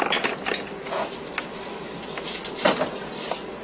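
Scattered light clicks and knocks of kitchen handling as a dish is put away in a refrigerator, the loudest knock about three seconds in.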